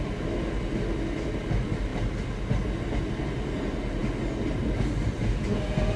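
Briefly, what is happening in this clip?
Southeastern electric multiple-unit train rolling slowly over a level crossing: a steady low rumble with scattered wheel clicks over the rail joints.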